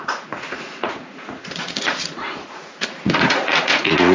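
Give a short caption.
Playing cards being handled on a wooden table: scattered light clicks and taps.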